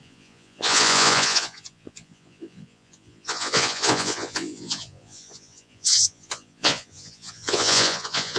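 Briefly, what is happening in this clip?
Plastic shrink-wrap being torn and peeled off a cardboard box of chocolate bars.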